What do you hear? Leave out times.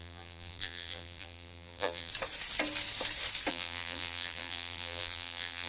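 Minced garlic sizzling in hot cooking oil in a nonstick frying pan, stirred with a wooden spatula that scrapes and taps the pan.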